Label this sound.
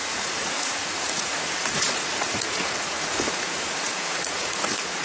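footsteps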